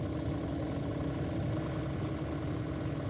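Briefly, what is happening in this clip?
Crawler excavator's diesel engine running steadily, a constant drone with a strong steady hum.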